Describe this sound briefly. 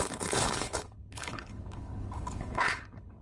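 Clear slime with heart confetti being stretched and squished by hand, giving sticky clicks and small pops.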